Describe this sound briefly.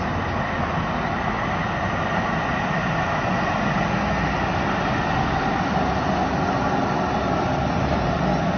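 Articulated electric tram running past on street track: a steady rumble of wheels on rail that grows louder as it passes.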